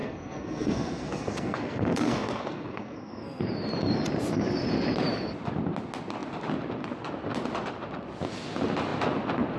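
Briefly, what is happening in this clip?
New Year's Eve fireworks going off all over a city: rocket bursts and firecracker bangs follow one another almost without pause, over a running crackle.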